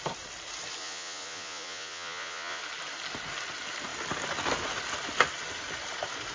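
Sliced onions sizzling steadily as they fry in a pot while fresh spinach is tipped in on top. Light clicks come through now and then, with one sharp click about four and a half seconds in.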